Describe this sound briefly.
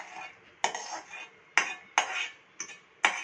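Steel ladle scraping and knocking against a steel kadai as the oily tempering is scraped out onto rice.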